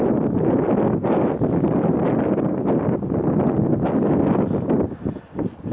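Wind buffeting the microphone outdoors, a steady rumbling noise that eases briefly near the end.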